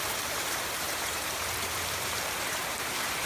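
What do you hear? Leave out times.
Water from a broken water main boiling up through the road surface and rushing across the flooded street, a steady gushing.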